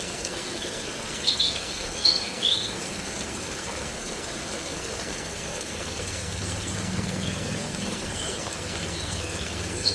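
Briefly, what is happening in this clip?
Steady rush of a running stream, with a bird singing three short, high phrases.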